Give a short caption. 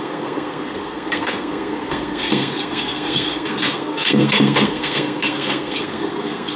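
Ice being broken up and stirred in a metal bowl.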